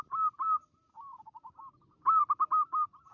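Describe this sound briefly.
Zebra dove singing.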